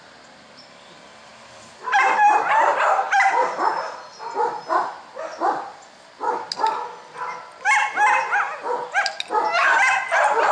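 A dog barking and whining in a rapid run of short, pitched calls that starts about one and a half seconds in after a quiet opening and keeps going.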